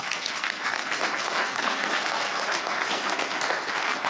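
Audience applauding: a steady patter of many hands clapping that begins at once and fades just after the end.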